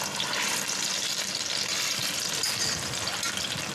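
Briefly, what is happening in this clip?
Slab of pork belly sizzling and crackling in hot oil in a stainless steel pot.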